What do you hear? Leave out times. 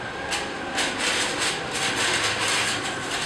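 Ameribot 720 robot vacuum running.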